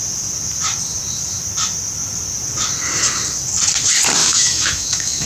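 Paper rustling as a textbook page is turned, loudest briefly about three quarters of the way in. Under it a steady high-pitched background chirring with faint ticks about once a second.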